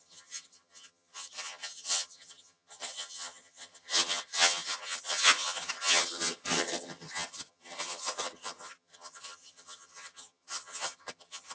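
Foil trading-card pack wrapper crinkling and tearing as it is worked open by hand. The crackle comes in irregular spurts and is loudest around the middle.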